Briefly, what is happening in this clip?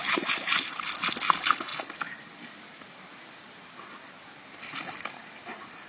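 Jet of water from a Gardena lawn sprinkler hissing and splashing as a German Shepherd snaps at the stream.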